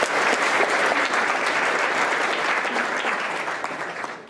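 An audience applauding after a talk: many hands clapping steadily, dying away near the end.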